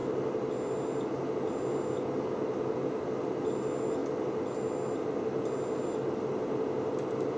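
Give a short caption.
Triggered smoke detector sounding its alarm: groups of three short, high-pitched beeps with a pause between groups, repeating, faint over a steady hum.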